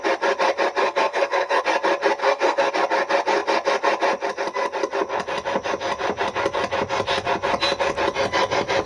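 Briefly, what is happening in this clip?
Spirit box (a scanning radio) sweeping through stations.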